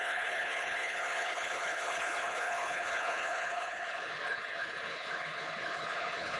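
Piko H0 model Ludmilla diesel locomotive running: a steady whir with one held tone over it.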